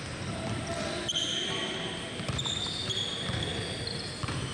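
Basketball game action: sneakers squeak on the court floor in several short, high-pitched chirps over the thud of the ball bouncing and players' footsteps.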